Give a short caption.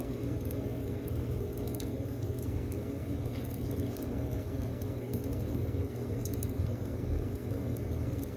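Firewood logs burning in a wood stove, crackling with scattered small pops over a steady low rumble.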